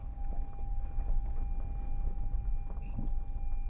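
Low steady road rumble inside a car moving slowly, with a thin steady tone running over it.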